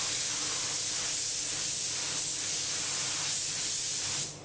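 SATA RP gravity-feed spray gun hissing steadily as it sprays clear coat. The hiss stops about four and a half seconds in.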